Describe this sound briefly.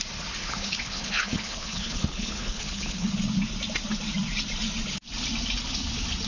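Flowing river water, a steady rushing hiss, with occasional faint crackles from a small twig campfire.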